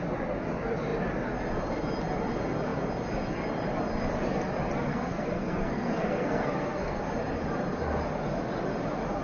Teatro Biondo Palermo (romanlux)
Pubblico allintervallo (edirol R09HR)